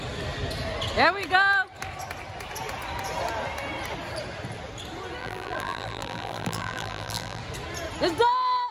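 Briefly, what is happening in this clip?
Basketball game in a large gym: a ball dribbling on the hardwood court amid voices of players and spectators, with a few short, loud squeals.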